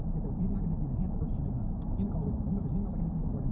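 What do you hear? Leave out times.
Road and engine noise inside a moving car's cabin, steady throughout, with a voice talking faintly underneath.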